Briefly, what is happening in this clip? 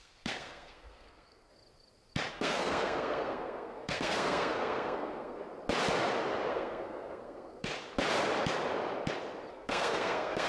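Pyro King F-16 200-gram firework cake firing its 36 shots.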